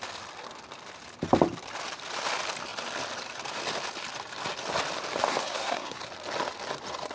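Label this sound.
aluminium foil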